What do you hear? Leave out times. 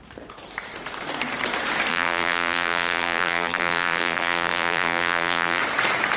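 Audience applauding.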